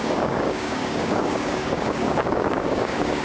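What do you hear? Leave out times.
Small boat's outboard motor running steadily under way, with wind buffeting the microphone.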